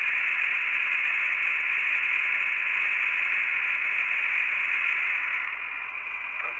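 Steady hiss of an open space-to-ground radio channel, a band of static with a faint steady tone running under it; a voice comes back on the link near the end.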